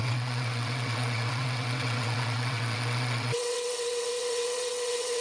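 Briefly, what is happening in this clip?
Metal-turning lathe switched on and running, with a low hum.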